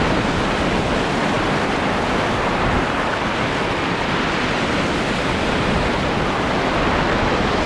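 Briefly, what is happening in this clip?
Rough sea in a strong wind: a steady rush of choppy, breaking waves and wind, swelling and easing slightly.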